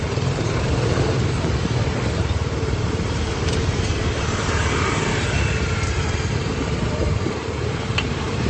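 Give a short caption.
Motor scooters riding past at close range on a narrow street, their small engines running over a steady low traffic rumble.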